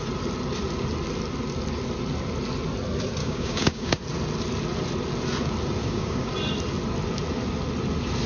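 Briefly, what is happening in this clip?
Onion-capsicum masala sizzling on a large iron tawa over a steady low traffic rumble.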